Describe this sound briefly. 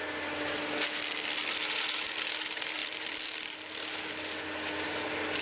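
Caterpillar 345 long-reach excavator's diesel engine running under load while its boom-end attachment tears through brush, with dense cracking and splintering of branches.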